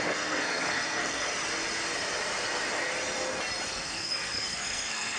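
Freight train of hopper wagons behind a Class 60 diesel locomotive rolling slowly past, its wheels giving a steady high-pitched squeal over the train's running noise.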